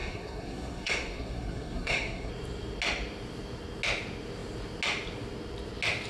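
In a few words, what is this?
click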